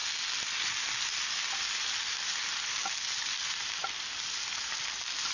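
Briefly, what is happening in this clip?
Japanese Black wagyu steak, red bell pepper and asparagus sizzling steadily in a cast-iron skillet, with a few light clicks scattered through the sizzle.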